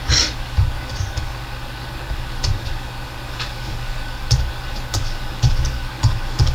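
Typing on a computer keyboard: a scattered run of single key clicks, sparse at first and closer together in the second half.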